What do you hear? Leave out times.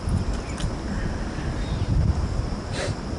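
Insects droning in a steady, high-pitched continuous chorus.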